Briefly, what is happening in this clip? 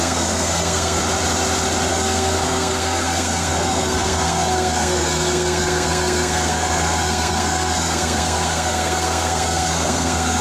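Caterpillar E120B excavator's diesel engine running steadily while it digs and loads, with a low constant note and some higher tones that drift slowly up and down.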